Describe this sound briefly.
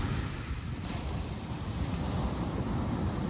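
Sea waves breaking and washing up a pebble beach.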